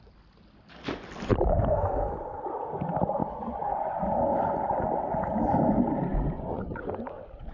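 A person jumps into a swimming pool with a splash about a second in, then muffled rushing and bubbling water of someone swimming, heard from under the water. The sound cuts off sharply near the end.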